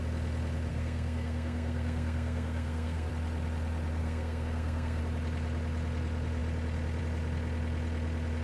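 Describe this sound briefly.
Takeuchi TCR50 tracked dumper's diesel engine running at a steady idle, an even low hum with no change in speed.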